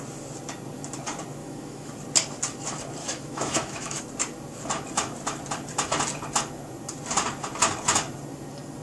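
A run of irregular sharp clicks and taps, a few a second, starting about two seconds in and stopping shortly before the end.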